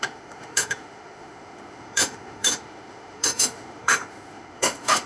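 A metal spoon clinking against a glass bowl and a steel mixing bowl as milk powder is scraped out and the bowl is set aside. About ten short, sharp clinks come at uneven intervals, some in quick pairs.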